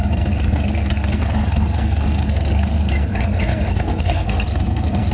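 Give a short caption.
V8 engine of a Chevrolet Chevelle SS muscle car idling, loud and steady, waiting in the burnout box.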